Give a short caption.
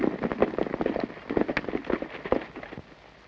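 Hooves of several horses clattering as a group of riders comes in and pulls up.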